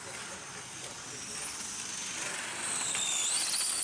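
High-pitched whine of a radio-controlled model race car driving the track, rising in pitch and getting louder in the second half as it speeds up and comes closer.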